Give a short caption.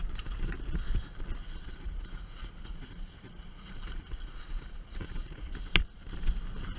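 Mountain bike descending a dirt flow trail at speed: a steady rumble of the tyres on dirt and loose stones with wind on the microphone.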